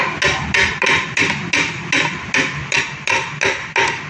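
Steady, even hammer taps on metal, about three a second, each with a short metallic ring.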